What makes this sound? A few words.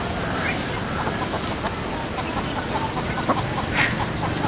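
fowl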